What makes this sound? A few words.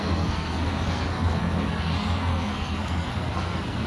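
engine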